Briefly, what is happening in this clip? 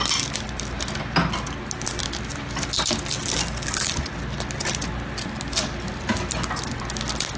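Plastic wrapper being peeled and torn by hand off a Mini Brands capsule ball.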